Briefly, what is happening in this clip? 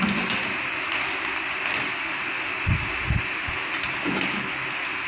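Scattered light clicks and taps of banana-plug patch cords being pushed into the sockets of a circuit trainer panel and handled.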